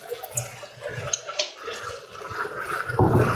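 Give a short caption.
Chopped leeks sizzling in hot olive oil in a pressure cooker pot.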